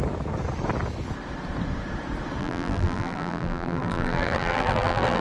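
A road vehicle driving past close by: tyre and engine noise swells to its loudest about five seconds in, with a low engine hum near the end.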